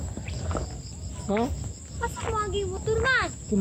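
Steady high-pitched drone of an insect chorus. A few short vocal calls from a person cut in over it, rising and falling in pitch, the loudest about one and a half and about three and a quarter seconds in.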